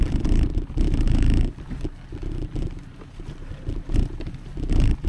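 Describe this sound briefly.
Mountain bike riding along a leaf-strewn, muddy dirt singletrack: tyre and frame noise over a low rumble.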